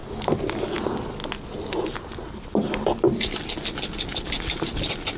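A few light knocks, then, from about three and a half seconds in, a spice shaker shaken over a pot of soup in a steady rhythm of about five quick rattles a second.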